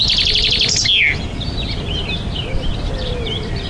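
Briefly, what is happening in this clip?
Small birds singing.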